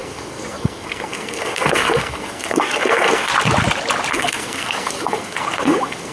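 A hooked fish splashing and thrashing at the water's surface: a run of irregular splashes and gurgles that starts about one and a half seconds in and dies away near the end.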